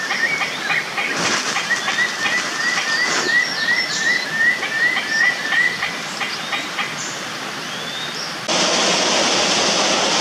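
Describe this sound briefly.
Birds calling, including a run of a dozen or so short, evenly repeated chirps.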